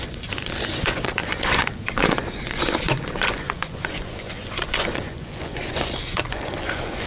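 Footsteps crunching through dry fallen leaves and grass, an irregular rustle and crackle with a few sharper snaps.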